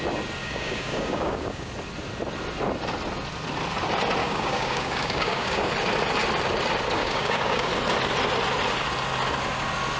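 Scag Tiger Cat zero-turn mower engine running steadily under load while it pushes a front blade through dirt and gravel, growing louder about three and a half seconds in as it comes closer.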